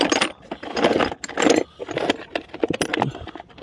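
Spanners, nuts and bolts clinking and rattling together in a tractor's metal toolbox as a hand rummages through them, in several short bursts with scattered single clinks between.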